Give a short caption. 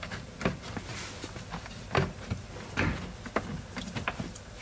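Plastic steering-column shroud halves of an Alfa Romeo 105-series GT Junior being worked into place around the column by hand.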